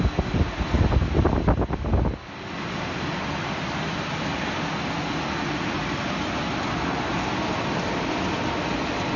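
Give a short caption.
Snack pellet production-line machinery running with a steady, even mechanical noise.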